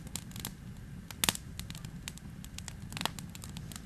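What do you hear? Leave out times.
Wood campfire burning in a stone fire ring.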